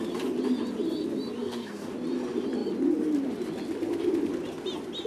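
Many caged pigeons cooing at once in overlapping low calls, with a few short high chirps over them.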